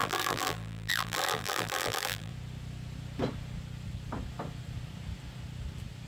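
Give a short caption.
Cordless drill driving screws into the deck lumber in several bursts.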